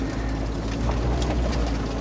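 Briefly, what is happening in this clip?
2020 Kia 4x4 crawling up a rocky dirt track in four-wheel drive: a steady low engine and drivetrain rumble with a constant hum, and tyres crunching over loose stones with scattered small knocks and rattles.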